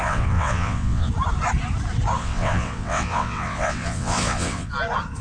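A dog barking repeatedly, roughly two barks a second.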